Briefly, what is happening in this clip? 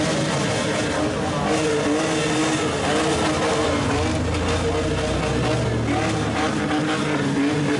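Straight-piped exhaust of a lowered sedan held at raised revs, a steady note for most of the time.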